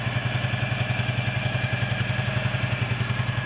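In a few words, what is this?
motorcycle engine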